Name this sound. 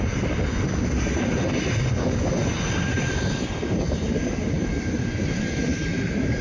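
jet airliner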